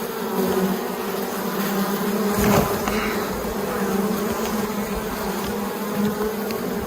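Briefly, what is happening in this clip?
A colony of wild honeybees, taken out of its rock cavity, buzzing in a steady dense hum. A few sharp clicks and knocks cut through it.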